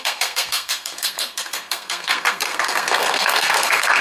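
Hands clapping in a fast, steady rhythm, about five claps a second, loosening into denser, less even applause in the second half.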